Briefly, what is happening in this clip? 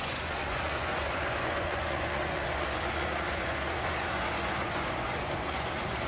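An antique rock-crushing plant running, a steady clatter of stone through the crusher and conveyor.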